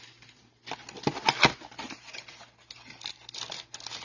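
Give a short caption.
Plastic shrink-wrap being torn and crinkled off a cardboard trading-card hanger box, in irregular rustles and sharp crackles.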